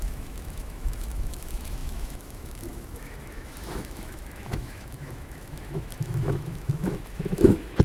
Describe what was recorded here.
Sparkling snowflakes. Like spinners and pins. You can hear the bells from Vyšehrad, waterfowl and dogs. People walking dogs are rushing. Bridges are full of stories. Last days in Prague are very white and magic.